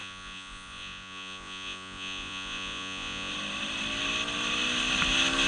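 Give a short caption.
Sport motorcycle engine running under way, with road and wind noise, as heard by an onboard camera.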